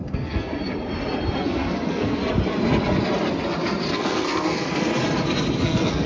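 Engines of several airplanes flying overhead, a steady rumble that slowly grows louder.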